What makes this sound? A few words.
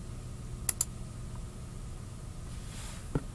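clicks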